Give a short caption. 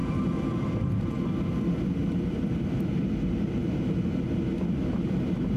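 Cabin noise of a Boeing 737-800 taxiing: a steady low rumble from its CFM56-7B turbofan engines at taxi thrust, heard from inside the passenger cabin.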